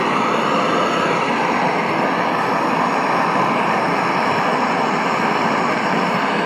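Handheld gas torch, rated at about 3500 °F, burning with a steady hiss.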